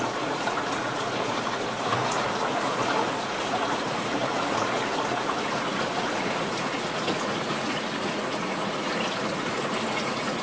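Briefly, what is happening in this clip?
Hot spring water pouring steadily from a pipe into a soaking tub, a continuous splashing gush.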